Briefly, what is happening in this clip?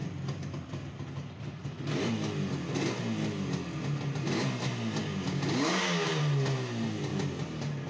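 Two-stroke Yamaha motorcycle engine, just cold-started, revved in repeated blips with the revs falling back toward idle each time.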